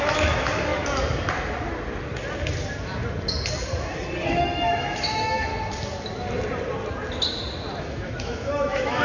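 Indoor gym sounds between volleyball points: players' voices calling and talking, a ball bouncing on the hardwood court, and several short high sneaker squeaks, echoing in the large hall.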